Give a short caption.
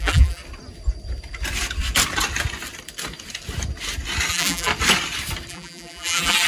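Large knife chopping and splitting bamboo: irregular sharp cracks and chops, with the blade rasping along the pole as the split bamboo tears apart.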